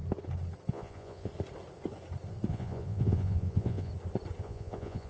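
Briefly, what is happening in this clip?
Hoofbeats of a ridden Irish Sport Horse mare cantering on the sand footing of an arena: a run of uneven, muffled thuds.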